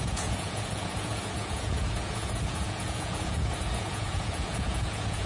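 Steady low background rumble under the faint scratching of a ballpoint pen writing on paper, with a single light click about half a second in.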